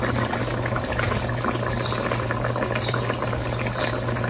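Chicken stew broth bubbling at a steady simmer in a large pot on the stove, a soft continuous crackling of small bubbles, with a steady low hum underneath.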